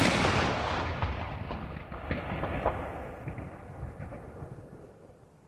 Sound effects > Natural elements and explosions
Illegal Explosion
Loud but pretty and extremely likely forbidden (verboten) piece of fireworks used by a group on Jan 1st 2026 4AM in a Berlin park, surprisingly isolated. There was clipping at the start my phone making it freak out and mute itself for a fraction of a second, at least that's what I think happened. Auto ducking and all. It was quite annoying. Also, the phone was pointing with one mic towards the source (25m?) and the other towards me. This mixed down version is much better on the ears. Recording device: Motorola Moto G34 5G. Mixed down to mono in Audacity, limiter applied.
explosion, bang, world-ender, fireworks, illegal, nye, explosive, tnt, explosives